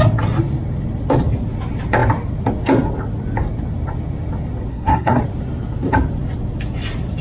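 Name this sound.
fuel tank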